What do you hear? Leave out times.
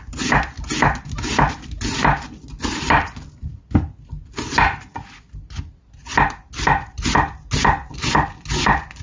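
Chef's knife slicing a white onion on a wooden cutting board.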